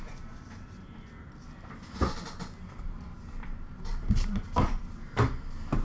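Trading cards and card packs being handled: a few soft taps and clicks, one about two seconds in and several more in the last second and a half, over a low room hum.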